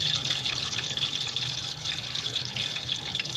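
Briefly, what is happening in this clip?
Ghee sizzling and crackling as it melts and heats in an aluminium cooking pot, a dense crackly hiss over a steady low hum.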